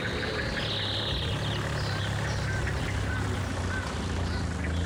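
A small refrigerated delivery van drives by on a dirt track, its engine running with a steady low hum.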